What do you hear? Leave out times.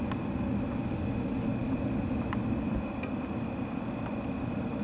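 Insects trilling steadily in the background, with a few short metallic clinks and knocks from hands and tools at the wheel hub's nuts and studs.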